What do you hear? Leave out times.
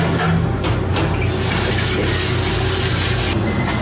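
Working sounds in a bakery kitchen: a steady machine hum under occasional knocks and clatter.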